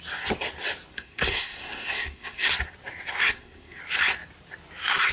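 Sheets of patterned designer series paper being leafed through and fanned by hand while being counted: a string of short, soft paper rustles and flicks, about one a second.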